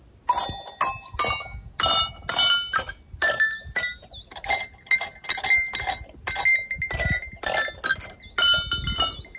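Several livestock bells clanking irregularly, roughly two strikes a second at a few different pitches, starting about half a second in.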